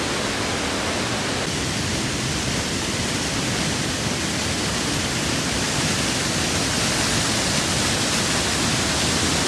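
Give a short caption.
Alberta Falls, a mountain stream cascading over rocks.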